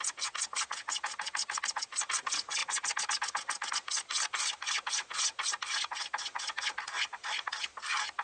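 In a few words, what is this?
cabinet scraper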